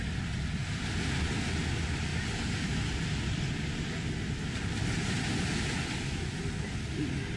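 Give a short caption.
Small ocean waves breaking and washing up a sandy beach, with a steady wind rumble on the microphone.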